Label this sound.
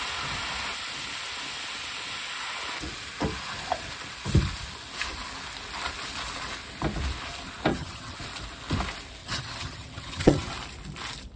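frying food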